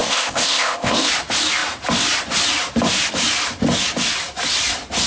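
A cloth is rubbed briskly back and forth over a waxed, chalk-painted wooden drawer, about two strokes a second, wiping off the excess clear wax. With the harder strokes the table rattles, giving a low knock about once a second.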